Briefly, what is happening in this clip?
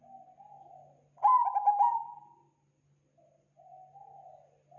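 A zebra dove (perkutut) singing.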